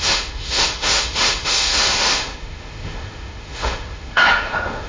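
Oil filter cap being cleaned with brake parts cleaner: a run of short, bright hissing strokes, about three a second, the last one longest, stopping about two and a half seconds in. A sharp clack near the end is the loudest sound.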